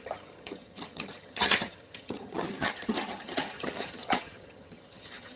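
Scissors snipping through the packing tape and plastic wrap of a bubble-wrapped parcel, with irregular snips, clicks and crinkles.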